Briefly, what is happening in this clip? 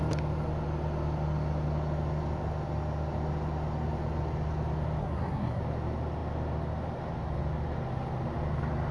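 Caterpillar 304 mini excavator's diesel engine running steadily.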